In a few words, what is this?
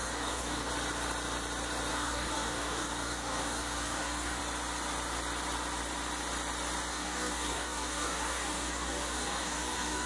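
motorcycle engine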